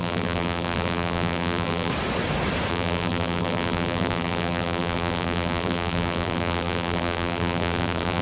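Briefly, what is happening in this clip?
A waterfall pouring into its plunge pool, a steady rush of falling water. The waterfall is usually dry and is running full after storm rains.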